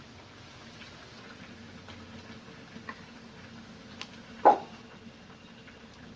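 Light clicks of a serving spoon and steel plates being handled, with one louder dull knock a little over four and a half seconds in.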